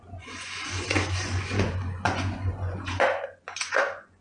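Mouth noises of eating a boiled lobster piece, then a few sharp clicks as a can's metal pull-tab lid is torn open near the end.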